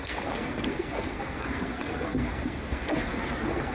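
Kayak paddle strokes dipping and splashing in calm water, with water sloshing against the plastic hull and a few small, sharp splashes about two and a half and three seconds in.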